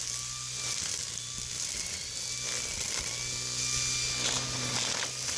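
GreenWorks corded electric grass trimmer running at speed, its head fitted with nylon zip ties instead of string, whirring steadily as the ties cut through long grass. A few short louder cracks come about four seconds in.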